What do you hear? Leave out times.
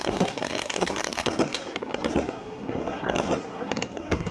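A 36-shot, 0.8-inch-calibre consumer firework cake firing in continuous sequence.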